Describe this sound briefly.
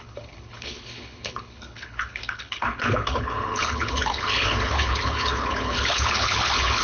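A few soft clicks and taps.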